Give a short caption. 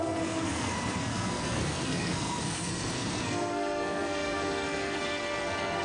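Diesel-led CSX freight train passing close by.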